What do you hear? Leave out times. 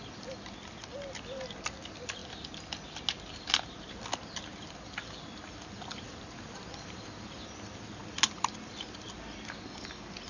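A young Australian kelpie gnawing a raw lamb sparerib.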